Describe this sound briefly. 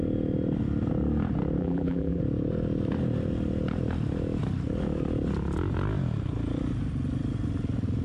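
Dirt bike engine running under way, its pitch rising and falling with the throttle.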